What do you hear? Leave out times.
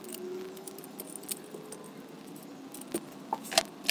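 Small steel parts of a lawn edger's cutting blade assembly (bolt, blade, flat washer, nylock nut) clinking and tapping as they are handled and fitted together.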